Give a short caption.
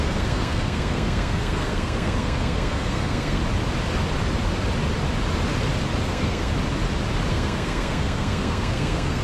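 Whitewater of a mountain river cascade rushing steadily over boulders, a dense, even wash of water noise.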